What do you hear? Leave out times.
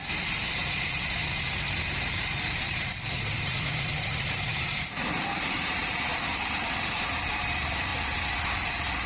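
Pandan Taiwan Bandsaw36 band sawmill running as its blade cuts lengthwise through a young sengon log: a steady high cutting noise over the low hum of the machine, breaking off briefly several times.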